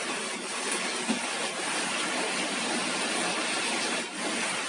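Torrential rain pouring down, a steady, even hiss.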